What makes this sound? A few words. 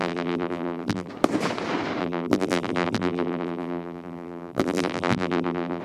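fireworks cake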